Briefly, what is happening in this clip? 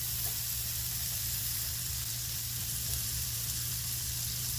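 Dried anchovies and green chili pepper sizzling in oil and gochujang sauce in a nonstick frying pan, stirred with a wooden spatula that scrapes and taps the pan now and then.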